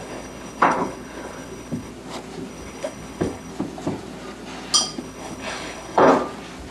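A baby's hands patting and tapping on carpeted stair treads as she crawls up the stairs, testing each hand-hold before pulling up. Scattered soft taps and knocks, with one louder thump about two-thirds of the way through.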